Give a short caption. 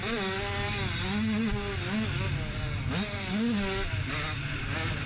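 Supermini motocross bike engine racing around the track, its pitch repeatedly rising under throttle and dropping off as the rider shifts and brakes.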